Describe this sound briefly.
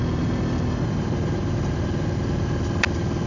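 ALTO NG light aircraft's engine running steadily at low power, heard from the cockpit as an even low hum.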